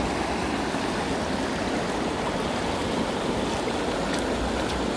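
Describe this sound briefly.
Shallow river riffle rushing over stones and gravel: a steady, even sound of running water.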